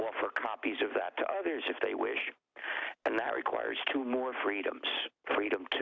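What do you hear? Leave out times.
Speech only: a man talking steadily over a telephone line, with the thin, narrow sound of a call-in radio broadcast.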